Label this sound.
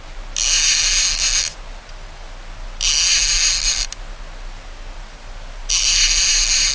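fishing reel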